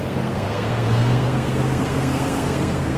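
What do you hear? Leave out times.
Road traffic.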